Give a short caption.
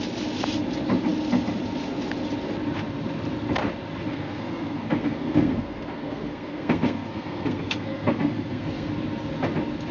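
Inside a sleeper railway carriage: the steady rumble and hum of the train running, with scattered sharp clicks and knocks.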